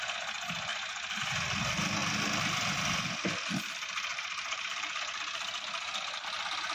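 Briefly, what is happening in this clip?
Sonalika DI-50 RX tractor's diesel engine running under load while the tractor drives through deep paddy mud.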